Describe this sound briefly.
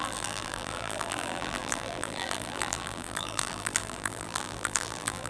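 Table tennis balls struck by rubber paddles and bouncing on tables.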